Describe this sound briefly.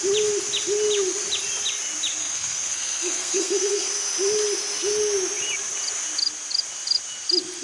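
Owl hooting.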